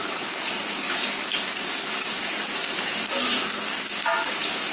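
Oil sizzling steadily in a small steel pan as shallots, mustard seeds and dal fry for a tempering, with a few scattered crackles.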